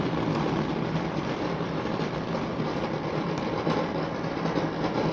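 Ground fountain firework spraying sparks with a steady rushing hiss and a fine crackle.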